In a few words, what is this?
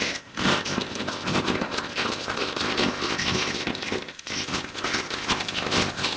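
plastic packaging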